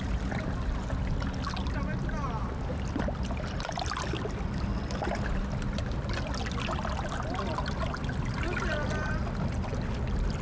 鼻頭角, Ruifang Dist., New Taipei City - Tide
Hot weather, Tide, Visitor
Sony PCM D50
New Taipei City, Taiwan, 12 July 2012